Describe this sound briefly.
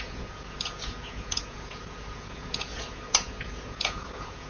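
Computer mouse clicking: about eight faint, separate sharp clicks at irregular intervals while the view is dragged and zoomed.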